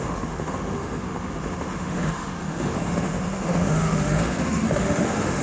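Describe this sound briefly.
Trials motorcycle single-cylinder engines idling.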